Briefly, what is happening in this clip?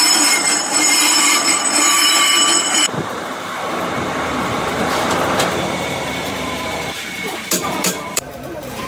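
Lathe tool cutting a cast iron truck brake drum, a harsh metallic scraping with several steady high ringing tones.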